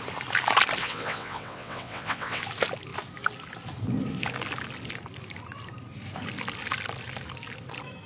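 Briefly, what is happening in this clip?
Hands sloshing in a tub of water and squeezing wet black sand, which crumbles and pours back into the water in streams and drips.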